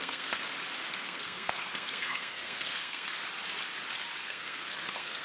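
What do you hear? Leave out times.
Many people walking over a floor covered in sheets of paper: a continuous dense crackling and rustling of paper underfoot.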